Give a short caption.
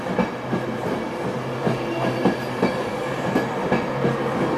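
An InterCity 225 electric train's Mark 4 coaches rolling past at close range as the train pulls away, the wheels clicking over the rail joints.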